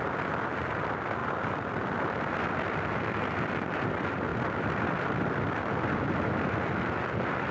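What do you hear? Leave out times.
Wind rushing over the microphone of a phone carried on a moving motorcycle, a steady loud rumble and hiss of riding noise.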